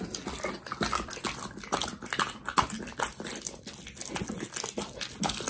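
Alaskan Malamute mouthing and chewing a piece of raw meat: a run of irregular small wet smacks and clicks from its jaws.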